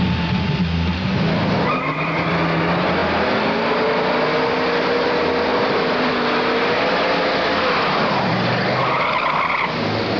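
Convertible muscle car doing a burnout: the engine is revved hard and held high while the rear tires spin and squeal, over a dense hiss of tire noise. The sound cuts off abruptly just before the end.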